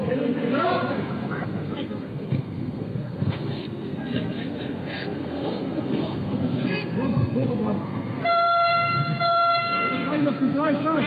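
Open-air football pitch ambience with distant shouts from players and spectators. About eight and a half seconds in, a horn sounds twice, two steady, fairly high-pitched blasts of under a second each, back to back.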